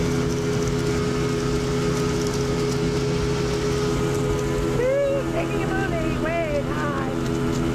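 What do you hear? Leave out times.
Speedboat engine running steadily at cruising speed, with wind and water rushing past the moving boat.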